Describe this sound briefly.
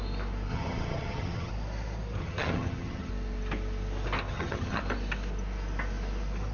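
Hydraulic excavator's diesel engine running steadily, heard from the operator's cab, with sharp knocks and rattles now and then as the bucket works loose soil.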